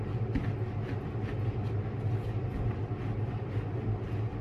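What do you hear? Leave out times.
A steady low hum, with a few faint soft knocks as hands press and roll bread dough into a log on a wooden board.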